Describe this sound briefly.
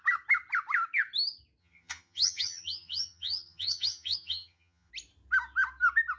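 Caged white-rumped shama giving besetan.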